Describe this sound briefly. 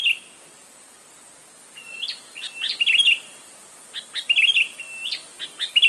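Sooty-headed bulbuls (kutilang) calling.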